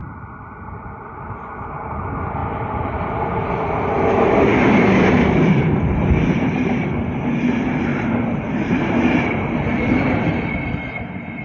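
Passenger train of blue-and-white coaches running past close by on the rails, growing louder as it approaches, loudest about five seconds in as the coaches pass, then slowly fading as it draws away.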